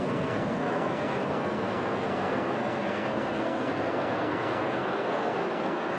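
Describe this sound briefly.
A field of WISSOTA Midwest Modified dirt-track race cars at racing speed, their V8 engines loud and continuous as the pack circles the track.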